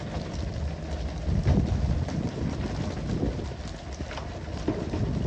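Wind noise on the microphone over a fishing boat's running engine, with a steady hiss of water spray and a few light knocks from the deck.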